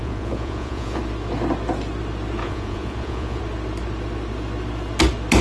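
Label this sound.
hammer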